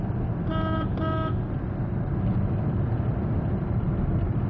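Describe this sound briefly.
Steady engine and road rumble inside a moving Maruti Suzuki Swift.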